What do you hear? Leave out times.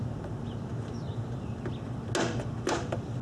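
Plastic radiator-support cover being pressed back into place, with several sharp clicks and snaps as its clips seat.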